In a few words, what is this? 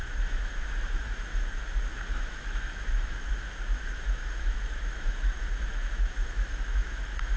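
river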